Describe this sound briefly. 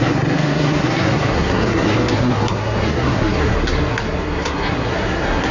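Steady street noise with a motor vehicle engine running nearby.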